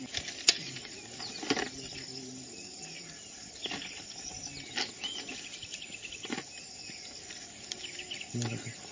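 Outdoor ambience: a steady high-pitched insect drone, with scattered bird chirps and a few sharp clicks.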